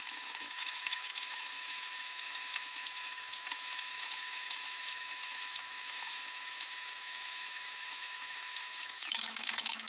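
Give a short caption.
Clattering, scraping and clicking of a PC power supply being taken apart by hand: the metal casing, fan, grille and screws handled and set down on a wooden bench. This comes in three spells.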